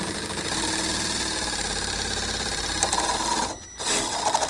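Milwaukee M12 Hackzall one-handed reciprocating saw running steadily, its blade cutting through a PTO shaft's plastic guard tube; near the end the cut goes through and the cut-off end of the tube drops away.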